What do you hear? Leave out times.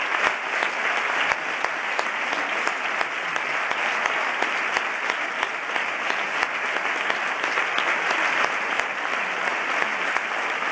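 A large audience applauding: dense, steady clapping that keeps an even level without pause.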